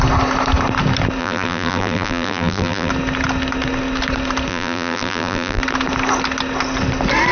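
African wild dogs and a honey badger scuffling at a run: scattered footfalls and sharp clicks over a steady low hum. A short animal call rises and falls near the end.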